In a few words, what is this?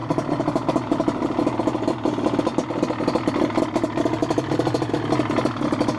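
ATV engine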